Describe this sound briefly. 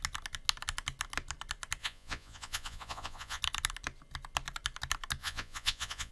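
Fast typing on an NK65 Entry mechanical keyboard with lubed, filmed Turquoise Tealio linear switches under PBT Cherry-profile keycaps.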